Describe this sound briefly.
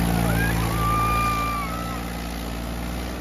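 Mahindra tractor's diesel engine running hard under load as the rear wheels spin in mud, a steady low drone.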